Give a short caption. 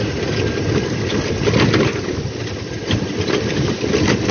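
Golf buggy riding along a sandy path, heard from the seat: a steady low rumble of the moving cart.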